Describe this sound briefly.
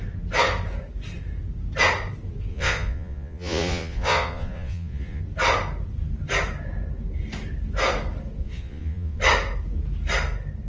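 A woman's sharp, forceful breaths during kettlebell snatches and swings.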